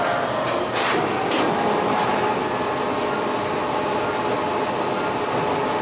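Three light clicks of a spoon against a dish in the first two seconds, over a steady room hum.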